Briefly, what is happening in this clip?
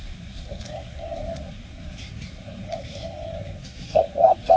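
Spotted dove cooing, a steady series of short coo notes in groups of two or three.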